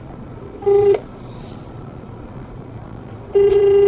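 Desk telephone on speakerphone: a short tone about a second in, then a click and the exchange's steady, low-pitched dial tone from the loudspeaker, holding on near the end. The line is off-hook.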